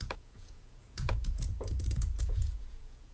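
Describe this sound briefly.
Typing on a computer keyboard: irregular key clicks.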